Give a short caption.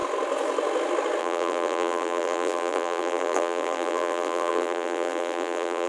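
Diesel engine of a JCB 3DX backhoe loader running steadily under load as it works its digging arm, a continuous clattering engine noise with no let-up.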